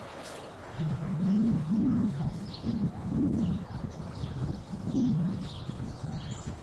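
A dove cooing, a run of low coos that starts about a second in, with small birds chirping faintly.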